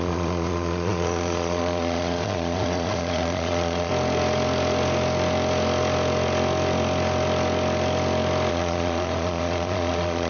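Honda four-stroke outboard motor running steadily under way, driving the boat. The sound cuts off abruptly near the end.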